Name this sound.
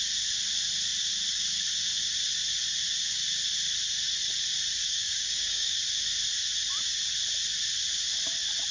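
insects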